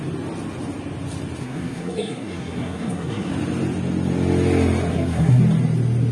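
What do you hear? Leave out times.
Aircraft passing overhead, heard from inside.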